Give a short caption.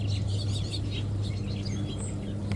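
Many small wild songbirds chirping and twittering, with quick overlapping calls that never stop, over a steady low hum.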